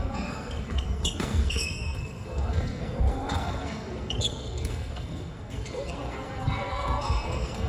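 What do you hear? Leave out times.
Badminton play in a large, echoing sports hall: sharp racket strikes on the shuttlecock and footsteps on the wooden court, scattered irregularly through the rallies, over a steady murmur of voices from the surrounding courts.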